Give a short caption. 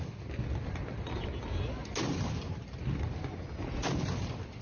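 Towed field cannons of an artillery salute firing in turn.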